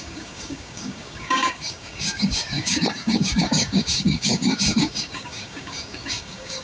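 A baby's faint, quick breathing, several short breaths a second, after a single short sound about one and a half seconds in.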